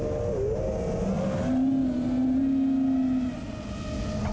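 Vortex 230 racing quadcopter's brushless motors and propellers whining in flight, heard from the onboard camera with wind rush. The pitch of the whine shifts with throttle and drops away briefly about three and a half seconds in before coming back up.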